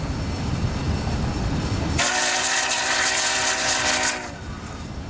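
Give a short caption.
Union Pacific 844, a 4-8-4 steam locomotive, running past close by with a loud, fast, even beat.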